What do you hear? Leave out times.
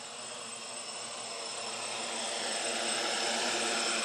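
GAUI 500X quadcopter's electric motors and propellers buzzing in flight with a steady high whine.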